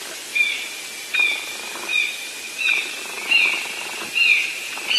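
A bird calling over and over: a short, clear, high note repeated at an even pace, about every three-quarters of a second, seven times.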